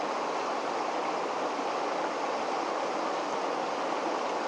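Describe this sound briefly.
River water pouring over a weir and churning into white water, a loud, steady rush that does not change.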